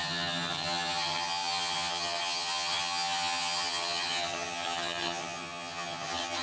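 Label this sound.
tractor engine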